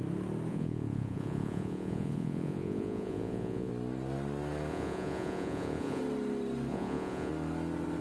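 Yamaha Aerox 155 scooter's single-cylinder engine revved through its original ROB1 muffler, which has been rebuilt inside for a deeper, bassier note. The pitch climbs and dips several times as the throttle is opened and eased.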